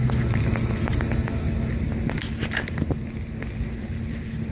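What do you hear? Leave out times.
Scissors snipping sage stems.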